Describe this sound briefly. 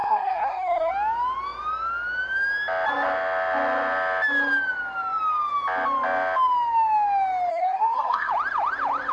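Fire engine siren going by: a fast yelp.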